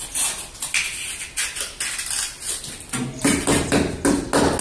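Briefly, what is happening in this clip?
Hand work on a freshly set porcelain wall tile.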